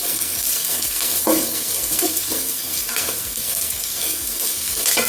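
Ginger, garlic, green chillies, dried red chillies and curry leaves sizzling as they sauté in oil in a stainless steel pot, stirred and scraped with a wooden spatula, with a few sharper knocks of the spatula against the pot.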